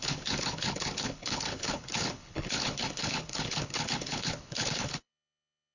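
Typewriter keys struck in a fast run of clacking keystrokes. The typing breaks off briefly about two and a half seconds in, resumes with a sharp strike, then stops abruptly about five seconds in.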